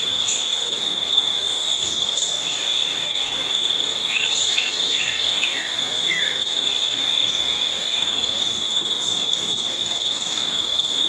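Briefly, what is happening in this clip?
A steady, unbroken high-pitched insect drone.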